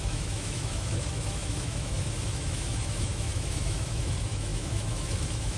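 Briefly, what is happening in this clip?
Heavy rain hitting the windshield and roof of a moving vehicle, heard from inside the cab over a steady low rumble of road and engine noise.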